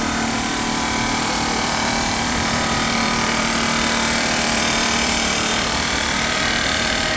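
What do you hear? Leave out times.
Steady mechanical hum of running machinery.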